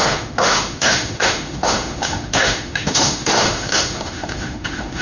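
Kitchen utensils striking sharply and rhythmically, about two to three strikes a second, as in cooking prep; the strikes stop about four seconds in.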